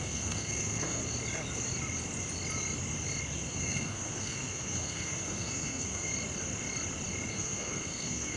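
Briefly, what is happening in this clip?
Night chorus of frogs calling in short, evenly repeated notes over a steady high-pitched insect drone.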